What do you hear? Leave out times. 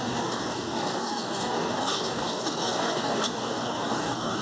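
6YL-120 screw oil press running steadily under load, its drive and press screw turning as it crushes rapeseed, with a few light clicks.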